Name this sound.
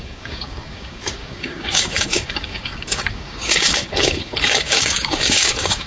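candy wrapper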